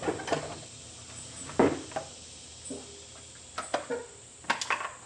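Light knocks and clicks of a Centurion bullpup shotgun's upper half and polymer lower half being handled and lined up, the loudest knocks about one and a half seconds in and near the end. A steady high-pitched whine runs underneath.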